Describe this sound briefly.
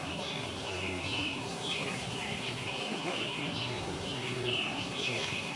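A dense morning bird chorus: many small birds chirping and twittering in short, overlapping high calls without a break, with a faint low hum coming and going underneath.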